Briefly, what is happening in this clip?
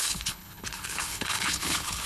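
Bare hands crushing and rubbing crumbly dried cornstarch and chalk pieces mixed with dried leaf bits. The crunching and crackling is dense and continuous, with a few brief pauses.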